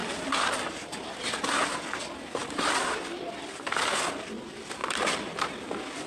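Hands crumbling and dropping handfuls of dry red dirt in a plastic tub: repeated soft crunches and pouring rustles, roughly one every second.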